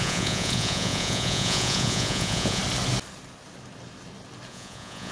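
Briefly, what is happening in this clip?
Marinated chicken strips sizzling as they fry in hot oil in a non-stick pan, stirred with a silicone spatula.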